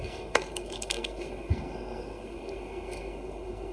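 Light clicks and taps from hands pulling curling rods out of locs: a quick run of sharp clicks in the first second and a half, then one low thump, over a faint steady hum.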